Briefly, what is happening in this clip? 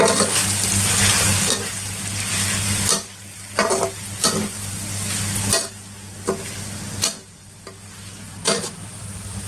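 Freshwater eel pieces and fresh green leaves frying in a metal wok.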